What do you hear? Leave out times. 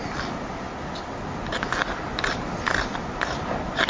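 Dozens of short, irregular clicks and scrapes from a small hand tool worked against the plastic die of a hand-lever watch-crystal press, trimming it down.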